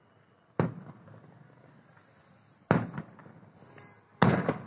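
Aerial firework shells bursting at a distance: three loud bangs about two seconds apart, each trailing off in an echo. The last is a quick double bang.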